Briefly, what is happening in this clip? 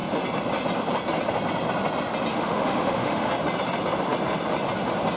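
A train running on the rails, with wheels clicking over the rail joints.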